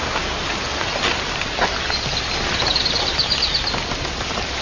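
Steady outdoor ambience hiss from a film soundtrack, with a faint, high, rapid bird trill about two and a half seconds in.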